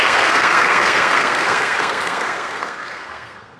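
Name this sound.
crowd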